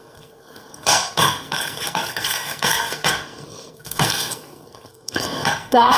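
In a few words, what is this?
fork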